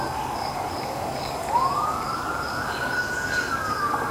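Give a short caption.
A siren wailing.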